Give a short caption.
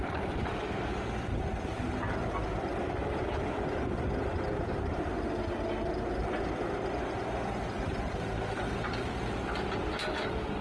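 Caterpillar hydraulic excavator working, its diesel engine running steadily and rising and falling in pitch as the hydraulics take load. Scattered knocks come from the bucket and soil being loaded into a dump truck bed.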